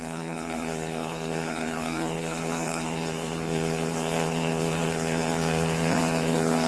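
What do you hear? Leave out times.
Saito FG57TS flat-twin four-stroke petrol engine of a large model aircraft running on the ground, fading in at a low, steady speed.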